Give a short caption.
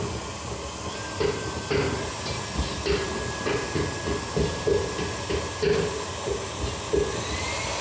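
Liquid nitrogen hissing loudly and steadily as nitrogen ice cream is made, starting suddenly.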